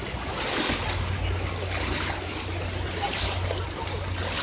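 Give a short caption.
Wind rumbling and buffeting on a phone microphone over a washing noise of river water, with a few brief hissy swells along the way.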